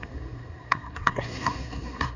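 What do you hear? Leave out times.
A DDR4 ECC RAM stick being fitted into a motherboard memory slot: a run of light plastic clicks and taps.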